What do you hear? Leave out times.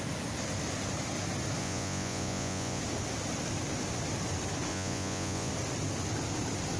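Whitewater of a mountain river cascading over rock boulders in a series of small falls.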